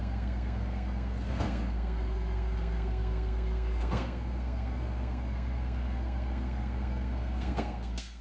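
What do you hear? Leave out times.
1996 Volvo WXLL garbage truck with an Amrep Octo side-loader body pulling up and stopping.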